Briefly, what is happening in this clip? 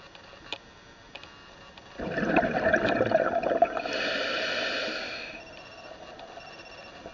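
A scuba diver breathing through a regulator.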